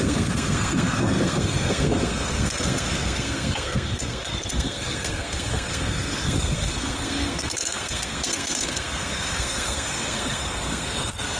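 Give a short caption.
Wind rumble on the microphone of a moving bicycle, with a few sharp clicks and rattles now and then.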